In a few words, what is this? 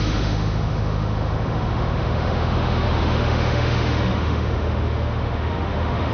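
tractor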